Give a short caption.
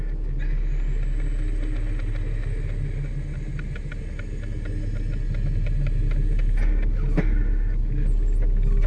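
Bucket truck's engine and hydraulic boom running as the bucket is swung and lowered: a steady low rumble with a few brief squeaks and short high whines over it.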